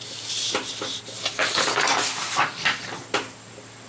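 Sheets of paper being handled and slid over one another, a series of short rustles and scrapes.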